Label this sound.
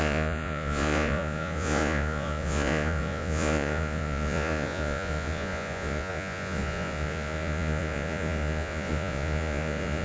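diesel generator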